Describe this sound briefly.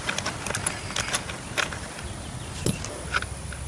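Irregular metallic clicks and clinks of a 24mm socket and breaker bar working a scooter's rear axle nut loose and spinning it off, with a few louder knocks.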